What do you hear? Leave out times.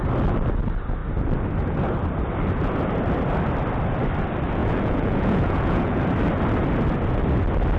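Strong wind buffeting the camera microphone, loud and continuous, over the surf of a stormy sea washing up onto the sand.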